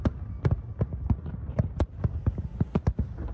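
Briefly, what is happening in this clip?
Large fireworks display.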